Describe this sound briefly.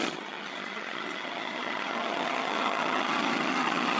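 Steady engine-like drone with hiss.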